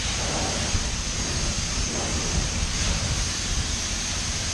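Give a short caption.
High-pressure car wash wand spraying water onto a car: a steady hissing rush with a low rumble underneath.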